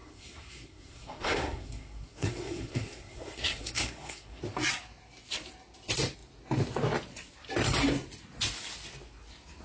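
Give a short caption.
A large sheet of kraft pattern paper being handled on a table: scattered rustles and light knocks as a wooden ruler and scissors are laid on it.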